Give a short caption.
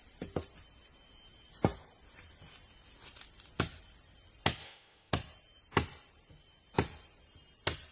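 Sharp chopping strikes on wood.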